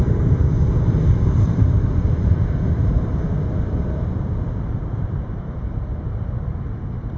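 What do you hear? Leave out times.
Airbus A319 twin jet engines at takeoff thrust on the takeoff roll.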